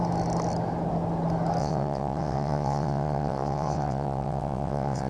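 Fishing reel drag buzzing in several short high-pitched spurts as a hooked fish pulls out line, over a steady low hum and background noise.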